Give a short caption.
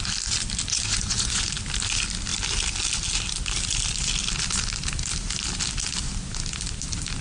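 Crinkling and rustling of a small plastic bag being handled and opened to take out a survival-kit item, with scattered sharp crackles throughout.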